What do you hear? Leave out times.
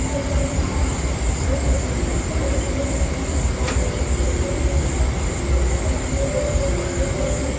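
Steady high-pitched drone of night insects, with a low rumble of wind on the microphone.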